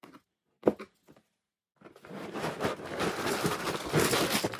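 A few light knocks, then from about two seconds in a continuous tearing and crinkling of Lego set packaging being ripped open.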